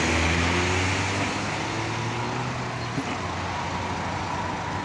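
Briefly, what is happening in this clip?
A vehicle engine nearby speeding up.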